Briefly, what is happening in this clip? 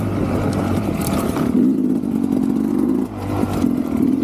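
2024 Sherco 300 SE-R Factory two-stroke dirt bike engine heard from on board while ridden hard, revving up and down again and again as the throttle is worked, with brief drops and knocks between pulls.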